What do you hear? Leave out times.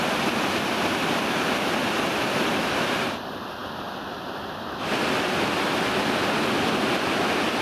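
Waterfall rushing steadily as white water cascades through a narrow rocky gorge.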